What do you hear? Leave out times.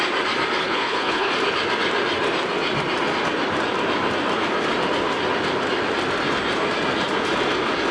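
O-gauge model freight train, an MTH RailKing Union Pacific Big Boy with boxcars, running past on model track.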